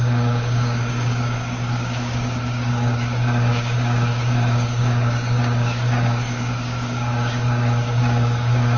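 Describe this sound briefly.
Tribest Green Star Elite twin-gear juicer running with a steady low hum as produce is pushed down through it with the plunger.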